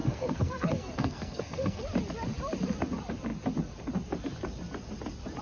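Several children running across wooden boardwalk planks: a quick, uneven patter of footfalls, with short vocal sounds from the children in the first second or so.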